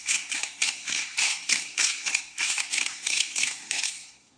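Hand salt grinder being twisted, grinding salt: a quick, even run of dry crunching clicks, about four or five a second, that stops near the end.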